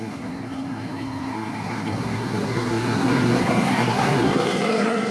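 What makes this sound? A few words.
motorcycle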